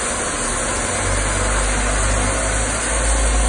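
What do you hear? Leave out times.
Steel beam coping machine cutting a steel channel with its torch.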